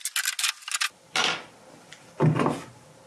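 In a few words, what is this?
cordless drill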